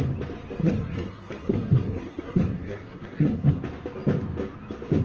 Chesterfield, Queens Park
Drumming during Garden of Light event in Queens Park in Chesterfield